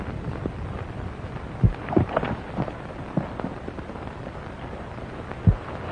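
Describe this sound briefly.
Old optical film soundtrack with steady hiss: short shouts and cries of a struggle.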